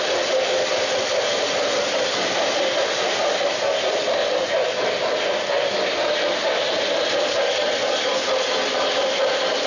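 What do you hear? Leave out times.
O-gauge model trains running on three-rail track: a steady whirring rumble of metal wheels and motors on the rails, with no clear beat.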